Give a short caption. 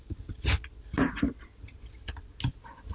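Plastic pry pick clicking and scraping along the edge of a Poco X6 5G's plastic back plate as the plate is pried off its adhesive. Faint, irregular clicks.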